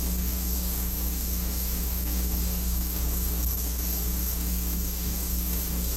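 Steady low electrical hum with hiss and a thin high-pitched tone: the room tone of the livestream's audio feed, with no distinct sounds over it.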